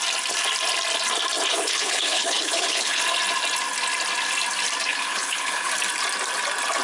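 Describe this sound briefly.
Toilet flushing: a sudden loud rush and swirl of water draining from the bowl.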